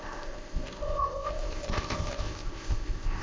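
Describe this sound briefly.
Mountain bike rolling fast down a dirt forest trail.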